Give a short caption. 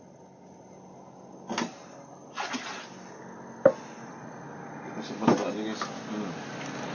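A few sharp knocks of a scoop and stirring stick against a plastic bucket.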